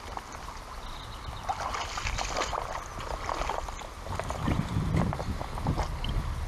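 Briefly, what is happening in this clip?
Footsteps wading and sloshing through shallow river water over stones, with scattered splashes and knocks.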